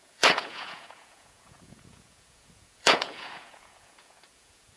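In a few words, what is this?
pistol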